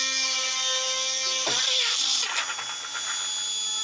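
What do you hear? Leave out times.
220 V DC mixer-grinder motor with a drill chuck on its shaft, running at high speed with a steady whine while drilling into a wood block.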